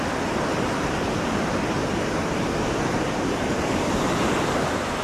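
Ocean surf breaking and washing onto the beach, a steady rushing wash with no single wave standing out.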